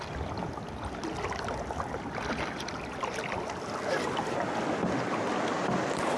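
Canoe paddling across a lake: a steady wash of water around the hull and paddle strokes, with a few sharp knocks or splashes in the second half.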